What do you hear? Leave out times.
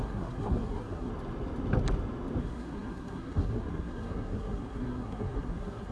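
Road noise of a car at highway speed, heard from inside the cabin: a steady low rumble of tyres and engine.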